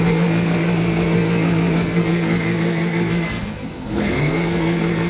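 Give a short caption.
Swapped V8 in an FSO Polonez held at steady revs in a burnout, with a steady high tyre squeal over the engine note.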